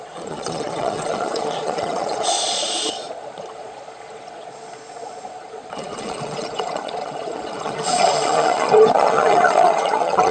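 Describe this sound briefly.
Scuba diver breathing underwater through an open-circuit regulator.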